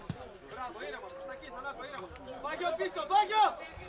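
Several voices calling out and shouting during a football match, with the loudest shout about three and a half seconds in.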